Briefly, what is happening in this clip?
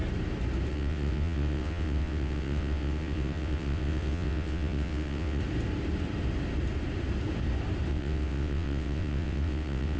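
Steady low rumble of engine and airflow noise inside the cabin of a Boeing 787-8 Dreamliner on approach, heard from a window seat beside its General Electric GEnx engine.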